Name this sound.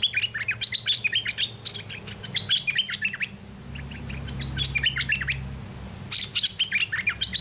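songbird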